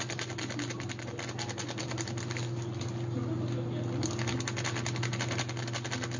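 A small motor running steadily, a constant low hum with a fast, even rattling tick over it.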